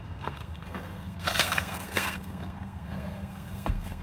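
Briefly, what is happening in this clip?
Handling noises at a pickup truck's cab.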